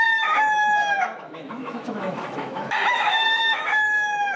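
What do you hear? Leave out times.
Gamecocks crowing.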